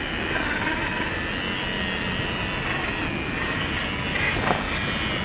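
Small electric motor and geartrain of a 1/24-scale RC crawler whining, the pitch rising and falling, with a few sharp clicks and a knock about four and a half seconds in.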